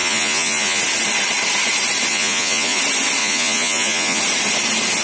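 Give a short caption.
Large sawmill band saw running, its blade cutting through heavy wooden beams with a steady, loud noise.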